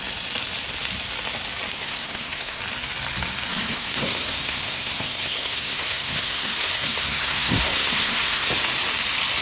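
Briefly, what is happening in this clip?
Julienned sausages and smoked meats sizzling in a dry frying pan.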